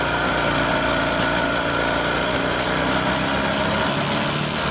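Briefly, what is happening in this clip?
Jawa Babetta 210 moped's small single-cylinder two-stroke engine running under way.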